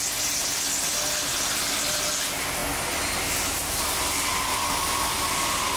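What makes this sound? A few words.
CNC machine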